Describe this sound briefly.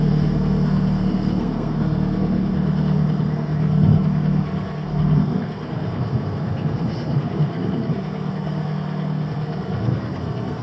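Small motorboat's engine running steadily at low cruising speed.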